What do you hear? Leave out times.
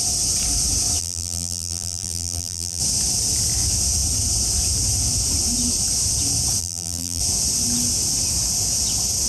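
Crows cawing faintly over a steady, high-pitched insect drone and a low outdoor rumble.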